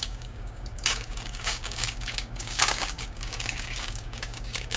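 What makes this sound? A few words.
foil wrapper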